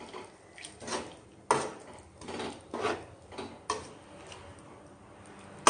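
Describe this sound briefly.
Stainless steel kitchenware clinking and scraping.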